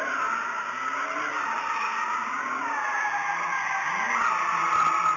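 Car tyres squealing through a sustained drift slide, the squeal wavering and gliding in pitch.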